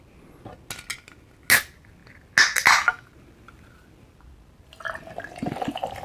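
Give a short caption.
A can of McCol barley soda is handled and cracked open: a few light clicks.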